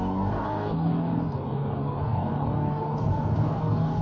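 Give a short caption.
Car engine accelerating hard.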